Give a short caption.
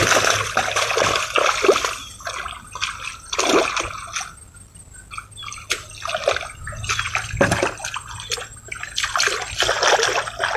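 Shallow muddy paddy water sloshing, splashing and trickling as hands grope through the mud for fish.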